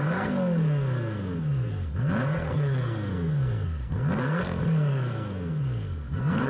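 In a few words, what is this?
car engine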